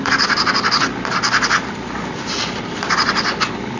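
Medium nib of an AmazonBasics fountain pen scratching across paper in four short scribbles. The nib is still dry: the ink has not yet flowed through after the cartridge was squeezed.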